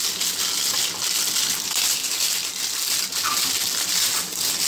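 Thin plastic bag crinkling and rustling as it is pulled off a speaker and its cables, with a sharp snap about two seconds in.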